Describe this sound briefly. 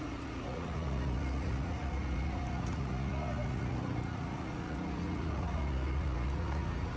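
Urban street ambience dominated by a steady engine hum.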